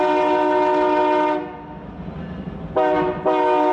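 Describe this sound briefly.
Union Pacific GP38N diesel locomotive's multi-tone air horn sounding grade-crossing warnings as the train comes up the street: a long blast, a short one and another long one.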